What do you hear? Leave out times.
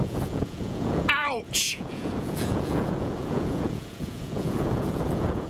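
Wind buffeting the microphone.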